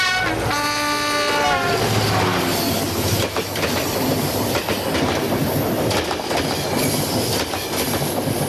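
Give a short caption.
Diesel locomotive horn sounding two long multi-tone blasts.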